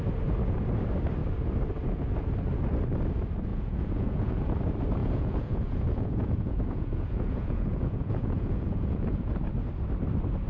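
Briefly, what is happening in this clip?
Yamaha XMAX scooter's single-cylinder engine running steadily while riding, under heavy wind noise on the microphone.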